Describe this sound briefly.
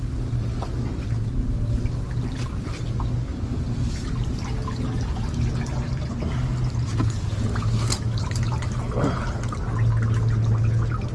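Water trickling steadily over a steady low hum, with a few faint clicks.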